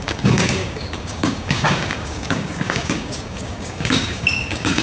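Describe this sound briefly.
Basketball bouncing on an outdoor hard court: irregular dribbles and thuds as players run the ball.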